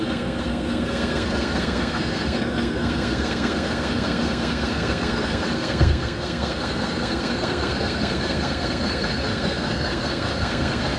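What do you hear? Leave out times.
An engine running steadily.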